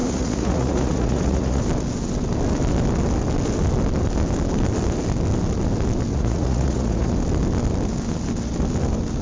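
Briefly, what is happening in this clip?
Wind rushing over a microphone on board an RC model airplane in flight, over the steady hum of the plane's motor.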